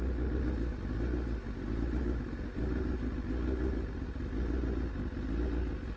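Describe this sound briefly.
BMW S1000RR superbike's inline-four engine running at low revs as the bike rolls slowly.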